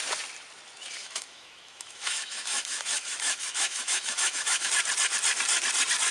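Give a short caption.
Folding hand saw cutting through a dead branch: two spells of steady back-and-forth strokes.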